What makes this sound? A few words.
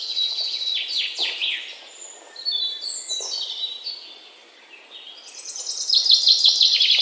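songbird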